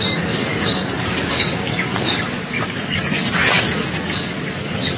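A bird repeating a short, high whistled note that drops in pitch, several times over a faint outdoor background. A brief swish a little under four seconds in, as a spinning rod is cast.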